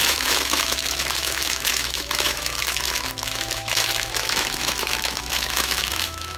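Clear plastic bag crinkling and crackling as it is pulled open and handled by hand.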